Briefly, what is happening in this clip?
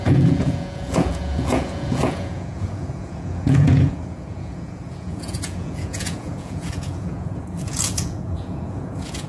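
Knife cutting chayote on a plastic cutting board.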